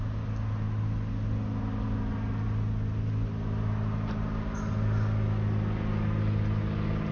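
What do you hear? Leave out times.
An engine running steadily with a low hum, with a few short bird chirps over it.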